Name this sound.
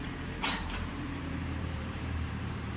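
excavator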